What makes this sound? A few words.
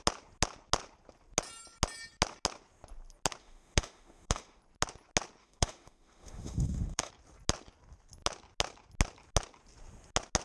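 pistol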